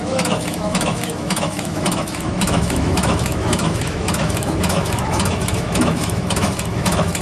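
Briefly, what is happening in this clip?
Workshop machinery running.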